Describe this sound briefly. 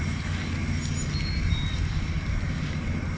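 A steady low engine rumble runs throughout.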